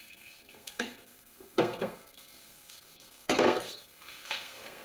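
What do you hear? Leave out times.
Clicks and knocks of metal and glass as a double-lever hand wine corker is worked on a glass wine bottle, scattered over a quiet background.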